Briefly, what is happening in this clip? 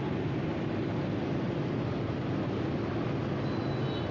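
Steady on-road noise from riding a motorbike in dense scooter traffic: the bike's own engine hum and road noise mixed with the many motorbikes around it.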